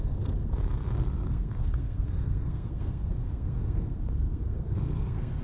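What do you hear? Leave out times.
Orange tabby cat purring steadily up close while being stroked, a sign it is content with the petting.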